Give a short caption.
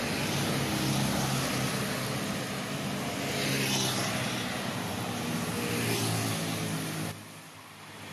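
Road traffic of cars and motorcycles driving past close by, each engine swelling and fading as it goes.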